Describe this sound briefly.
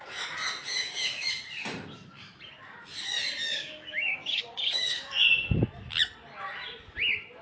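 Sun conures squawking.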